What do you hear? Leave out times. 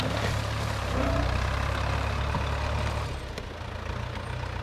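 Tractor-loader-backhoe engine running as the front bucket pushes through dirt and scrap lumber, its note shifting several times as the machine works, with a few sharp knocks along the way.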